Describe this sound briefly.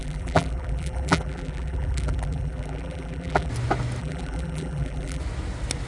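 Wood fire of logs and embers crackling.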